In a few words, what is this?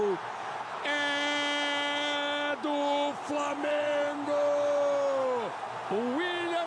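commentator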